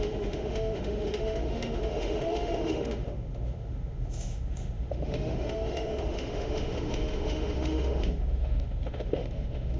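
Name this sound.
sewing machine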